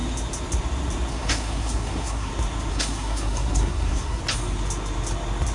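Steady low engine rumble heard inside a truck's cab as it creeps across a parking lot, with a short swish from the windshield wipers about every second and a half.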